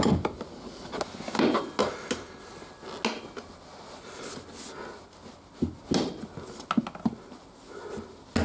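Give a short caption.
Steel tyre levers knocking and scraping against a motorcycle's alloy front rim as a new tyre's bead is levered onto it.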